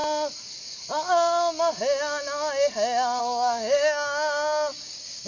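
A woman chanting without words in long held notes that slide up and down between pitches, about five phrases with a short break near the end, over a steady high shrill of crickets.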